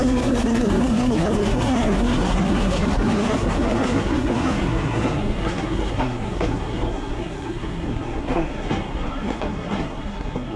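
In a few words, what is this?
steam train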